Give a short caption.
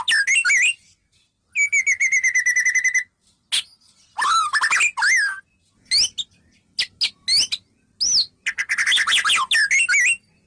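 White-rumped shama singing loudly.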